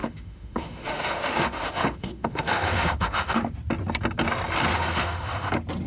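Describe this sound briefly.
Hard plastic scraping and rubbing in uneven bursts, with small clicks, as the toy Water Mill Bakery's mill mechanism is turned by hand.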